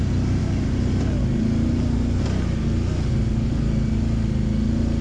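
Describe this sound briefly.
ATV engine running under way at varying throttle on a dirt trail, its pitch easing up and down with speed, heard from the rider's own quad.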